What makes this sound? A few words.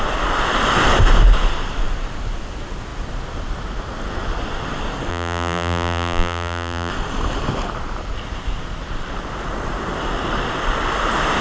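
waves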